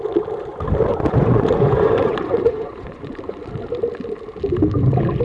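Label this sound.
underwater water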